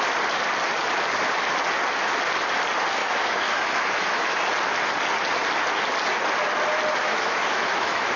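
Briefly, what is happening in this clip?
Audience applauding, a steady, dense clapping that neither builds nor fades.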